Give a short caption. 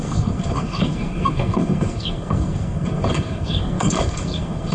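Knocks and clacks of a cut Eldorado stacked-stone veneer panel being handled and pressed into place against its neighbours in the course.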